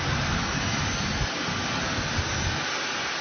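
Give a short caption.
Steady hissing background noise, with irregular low rumbles coming and going through the first two thirds.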